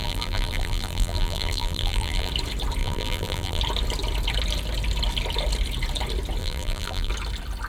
audresseles, meeresufer bei ebbe, wasserrückfluss
morgens am meeresufer bei ebbe, wasserrückfluss in der steinigen ebbelandschaft
fieldrecordings international:
social ambiences, topographic fieldrecordings